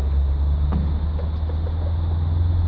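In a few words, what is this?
engine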